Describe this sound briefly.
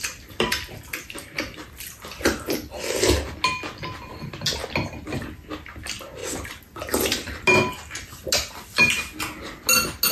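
Spoon and metal chopsticks clinking and scraping against a frying pan and ceramic bowls during a meal.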